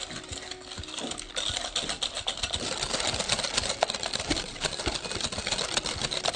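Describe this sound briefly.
Wire balloon whisk beating thick cream cheese in a glass mixing bowl.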